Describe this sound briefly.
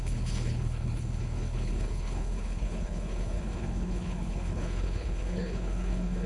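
Farm tractor engine running steadily, heard from inside the cab.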